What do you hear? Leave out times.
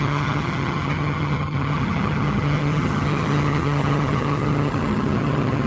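Heavy diesel truck engines running as the vehicles pull away at low speed, a deep steady note that shifts in pitch as they move off.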